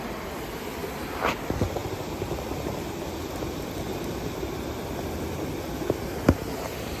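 Steady rush of water pouring over a dam spillway, with a few short knocks from the camera or rod being handled, the sharpest about six and a half seconds in.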